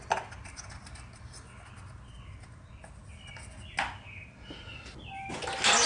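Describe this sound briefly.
A few faint clicks and knocks under the hood.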